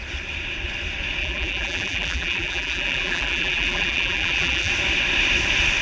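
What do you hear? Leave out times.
Skis hissing over hard-packed groomed snow, growing louder as the skier picks up speed, with wind buffeting the camera microphone.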